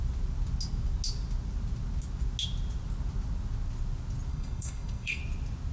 Soundscapes > Other
Drain Tunnel Water Drips and Breathing Resonance – Ganghwa Gwangseongbo
Recorded at Gwangseongbo, Ganghwa Island, Korea. A small concrete drain passage where outside ambience leaks in, water droplets create an irregular rhythmic pattern, and occasional low-frequency resonances emerge from deeper inside the drain, sometimes resembling a distant “breath”.
resonance, ambience, concrete, tunnel, storm-drain, drain, ganghwa, field-recording, subterranean, korea, water-drips